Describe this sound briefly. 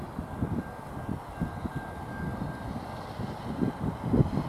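Victorian Railways K-class 2-8-0 steam locomotive K183 hauling carriages and a water tanker on a load test.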